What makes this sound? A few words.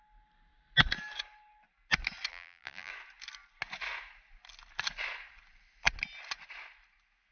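shotgun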